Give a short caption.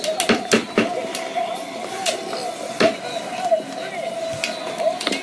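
Muffled voices, with a few sharp clicks and knocks.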